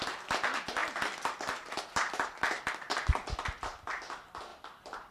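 Audience clapping in applause, the claps thinning out and dying away about four and a half seconds in.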